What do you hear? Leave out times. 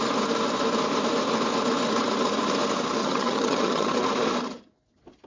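A handheld gas torch burns with a steady hiss as it heats a forged steel hook for straightening.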